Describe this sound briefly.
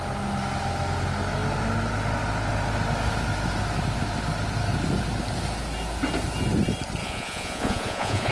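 Caterpillar E120 hydraulic excavator's diesel engine running steadily.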